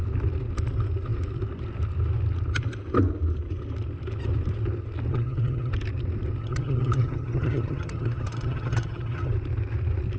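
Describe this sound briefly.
Mountain bike rolling over a rough dirt and gravel track: a steady low rumble of knobby tyres and wind buffeting the camera microphone.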